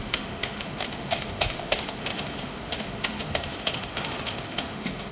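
Wire whisk clicking and scraping against a stainless steel pot while mashed potato is mixed with grated apple: quick, irregular metal taps, several a second, that stop just before the end.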